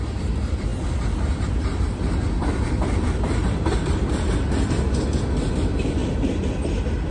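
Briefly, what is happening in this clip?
Freight cars of a long mixed freight train rolling past close by: the steady running noise of steel wheels on the rails, with clickety-clack over the rail joints.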